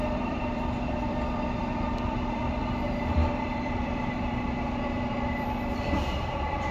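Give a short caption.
Dubai Metro train running between stations, heard from inside the carriage: a steady rumble of wheels on rail under a hum of motor tones.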